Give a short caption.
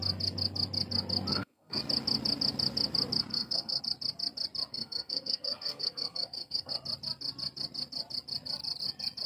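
Crickets chirping.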